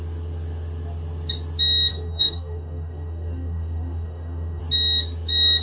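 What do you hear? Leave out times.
Elegoo Mars resin 3D printer's buzzer beeping during a levelling routine: a quick pair of high beeps late on.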